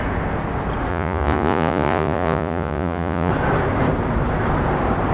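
Distant high-speed jetfoil running foilborne on its hydrofoils across the water: a steady rumbling noise with no distinct engine tone.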